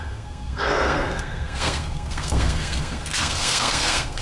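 Rustling of old papers and debris being handled, in several short noisy bursts, the longest and loudest near the end, with a soft knock about two and a half seconds in.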